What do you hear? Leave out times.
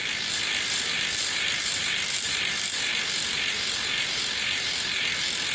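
American Classic rear freehub clicking as the wheel coasts, a fast steady buzz of pawl ticks with a faint regular pulsing. It eases slightly as the wheel slows down.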